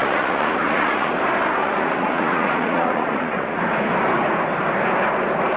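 Red Arrows' BAE Hawk jets flying in formation overhead: a steady, loud jet engine rush with no distinct tones.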